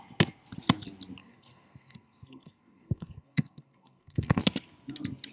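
Computer keyboard typing: scattered single key clicks, then a quick run of keystrokes about four seconds in.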